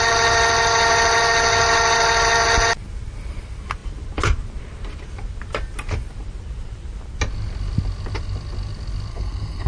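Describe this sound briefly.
Mini lathe's motor and spindle gear train spinning up with a rising whine, running steadily with a high, even whine.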